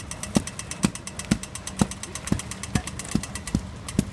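Mallet striking a cast-in-place tactile ground indicator plate, bedding it into wet concrete: sharp, even knocks about two a second.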